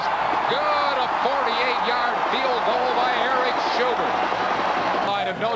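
Large stadium crowd of many voices cheering and shouting at a steady level after a made field goal.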